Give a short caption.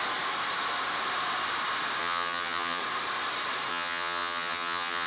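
Band sawmill blade cutting through a teak log: a loud, steady hiss of the blade in the wood over a low hum from the machine.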